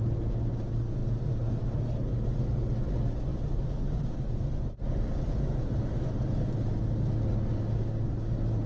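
Car cabin noise while driving: a steady low engine and road hum with air rushing in through an open side window. It briefly drops out about halfway through.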